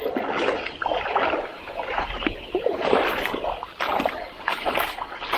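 Shallow creek water splashing in repeated, irregular bursts.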